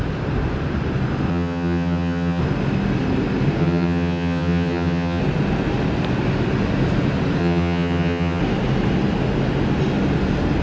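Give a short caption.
R142 subway train running through a tunnel, heard from inside the car: a steady rumble and rail noise, with a few sharp clicks from the track.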